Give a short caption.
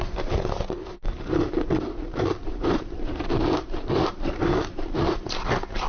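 Close-miked eating: teeth biting and crunching through crumb-coated pastries and chewing them, with rapid wet mouth clicks throughout.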